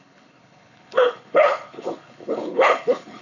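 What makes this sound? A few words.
dog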